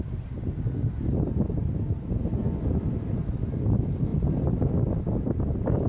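Wind buffeting the microphone: a low, gusting rumble that grows stronger about one and a half seconds in.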